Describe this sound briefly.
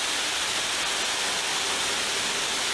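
Water pouring over a wide, low dam spillway: a steady, even rush of falling water.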